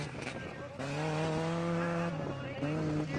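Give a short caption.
Engines of several compact pickup race trucks revving on a dirt track, their pitch rising and falling with the throttle as they go around.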